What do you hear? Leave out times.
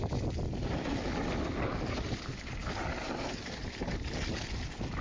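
Wind buffeting the microphone while a mountain bike rolls at speed over a dirt trail covered in dry leaves, its tyres crackling through the leaves and the bike ticking and rattling over the bumps.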